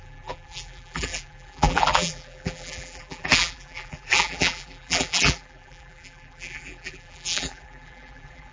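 Plastic DVD case being handled and opened: a string of sharp clicks and snaps as the case is opened and the disc is unclipped from the hub. The loudest snap comes about three and a half seconds in, with fainter clicks near the end.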